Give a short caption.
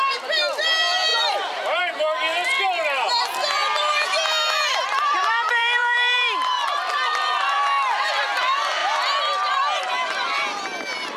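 Spectators and teammates yelling and cheering on runners in a relay race: many overlapping high-pitched shouts, loud and without a break.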